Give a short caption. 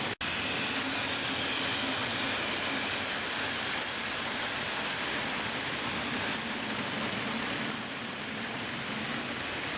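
N-gauge model trains running on layout track: a steady whirring hiss of small electric motors and wheels rolling on the rails.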